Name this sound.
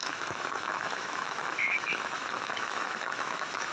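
frog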